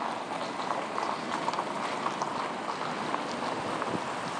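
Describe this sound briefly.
Steady driving noise from a camera mounted on the outside of a moving car: tyre and wind noise, an even rush with no breaks.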